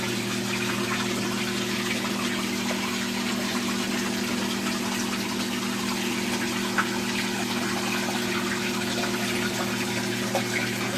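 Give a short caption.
Saltwater aquarium equipment running: a steady electric pump hum with water circulating and trickling through the tank system.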